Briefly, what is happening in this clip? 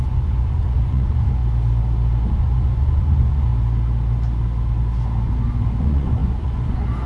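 Running noise of a Kintetsu 80000 series 'Hinotori' electric limited express train, heard inside the car: a steady low rumble of wheels on rail and the moving car body.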